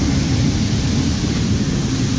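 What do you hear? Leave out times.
Steady rush of soybeans pouring from a gravity wagon's unloading chute onto a steel pit grate, mixed with the running of the grain-handling machinery and a tractor.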